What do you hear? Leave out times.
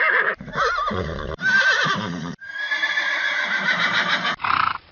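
Horses whinnying and neighing, several calls in quick succession with wavering, falling pitch.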